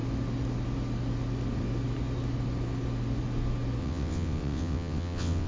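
Room tone of the recording setup: a steady low electrical hum under a faint even hiss, with a few faint short clicks.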